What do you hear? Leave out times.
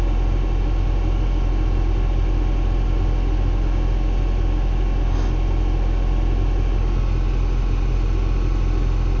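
Pickup truck's engine and road noise heard from inside the cab while driving: a steady low rumble.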